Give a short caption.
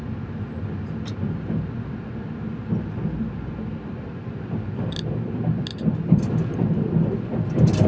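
Electric JR West train running at speed, heard inside the passenger car.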